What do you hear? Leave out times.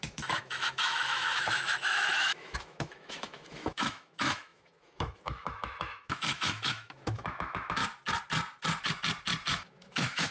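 Cordless drill boring into a painted concrete-block wall with a masonry bit: several long runs of drilling, its pitch rising and falling.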